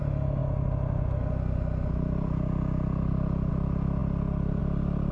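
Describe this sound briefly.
A 250 cc single-cylinder dual-sport motorcycle engine running under way, its pitch shifting up and down a few times as the rider works the throttle and gears.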